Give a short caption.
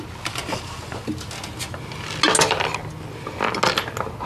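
Metal clinks, clicks and knocks from an assembled Hunter ceiling fan as it is lifted and fitted onto its ceiling mounting bracket.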